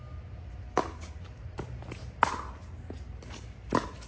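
Pickleball rally: paddles popping against the plastic ball, five sharp hits about three-quarters of a second apart, alternating louder and fainter, over a low steady hum.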